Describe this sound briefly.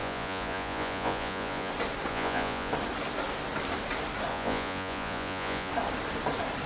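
Steady rain falling, an even hiss dotted with many separate louder drop impacts.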